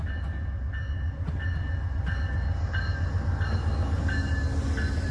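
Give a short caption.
Amtrak passenger train approaching and passing close by.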